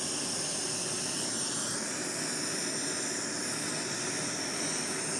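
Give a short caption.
Handheld propane torch flame hissing steadily while it heats a copper and galvanized-wire joint to red heat for silver brazing.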